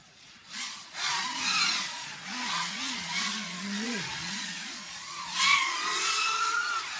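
FPV racing quadcopter in flight, its motors and propellers whining and swooping up and down in pitch as the throttle changes. It begins about half a second in.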